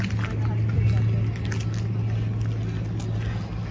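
A steady low hum with indistinct voices in the background.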